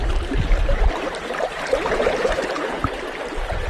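Small waves lapping and trickling against shoreline rocks, with a few soft knocks.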